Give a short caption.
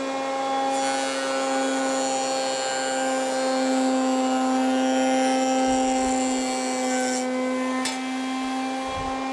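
Jointer running with a steady hum while a board is fed edge-down across the spinning cutterhead.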